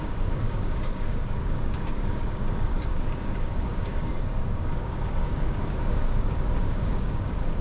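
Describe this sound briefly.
Truck driving along the road, a steady low rumble of engine and road noise.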